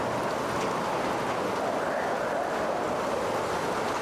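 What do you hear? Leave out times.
Hurricane-force wind and driving rain, a steady, even rush of noise with no let-up.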